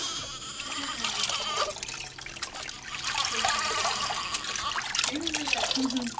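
Water trickling and splashing as a wet washcloth is rubbed over a newborn baby's hair at a sink.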